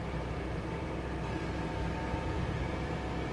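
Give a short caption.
Mitsubishi Lancer running in gear on a hoist with its front wheels spinning freely, a steady drone and whine from the engine, drivetrain and wheel hub that rises and falls with wheel speed, as a suspected worn front wheel bearing is checked.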